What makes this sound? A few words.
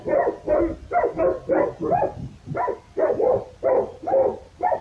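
dog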